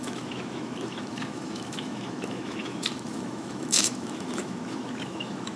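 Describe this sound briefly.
A person biting and chewing corn on the cob: wet, squishy mouth sounds with scattered sharp crunchy clicks.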